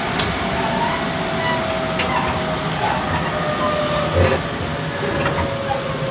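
Running sound inside a Tobu 20050-series electric train: steady rumble of wheels on rail, with the VVVF inverter and traction motor whine falling slowly in pitch as the train slows on its approach to a station. A single thump comes about four seconds in.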